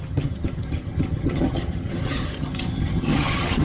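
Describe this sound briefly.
Plastic spreader mixing Bondo body filler with its hardener on a cardboard box.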